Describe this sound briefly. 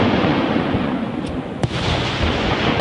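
Aerial fireworks display.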